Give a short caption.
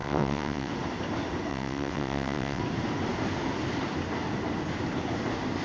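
New York City subway train running past on the elevated steel structure.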